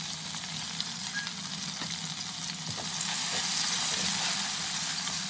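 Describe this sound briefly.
Chopped tomatoes tipped into hot oil in a nonstick wok, sizzling loudly while a spatula stirs with many small clicks and scrapes.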